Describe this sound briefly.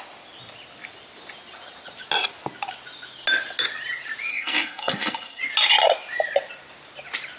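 Metal spoon clinking and scraping against a glass jar and a porcelain bowl as tomato paste is spooned out, with a handful of sharp clinks.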